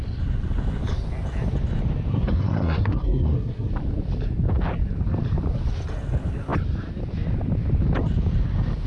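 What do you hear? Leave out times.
Wind rushing over the microphone of a camera on a paraglider in flight: a steady loud rumble, heaviest in the lows, with a few short knocks.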